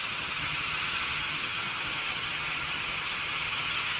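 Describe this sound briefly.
Fire hose spraying water onto a burning city bus.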